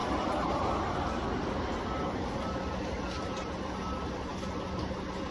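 Steady low engine rumble of vehicles and heavy equipment at a street work site, with a faint beep repeating a little faster than once a second from about one and a half seconds in.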